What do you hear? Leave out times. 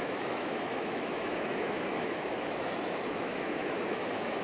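Steady rush of a river's flowing water, an even noise without breaks.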